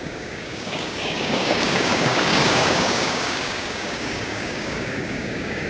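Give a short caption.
Small ocean waves breaking on a sandy beach.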